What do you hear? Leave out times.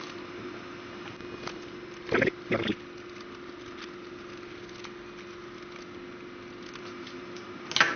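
Scissors snipping through thin plastic film and the film crinkling as it is handled.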